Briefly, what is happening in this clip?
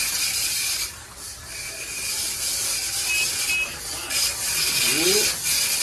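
Aurora Vibrator HO slot cars running on the track, their vibrator motors giving a steady mechanical buzz as the reed drives the wheels through a ratchet.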